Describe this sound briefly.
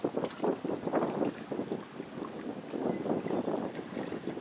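Choppy river water lapping and splashing against shoreline rocks in irregular slaps that swell and fade.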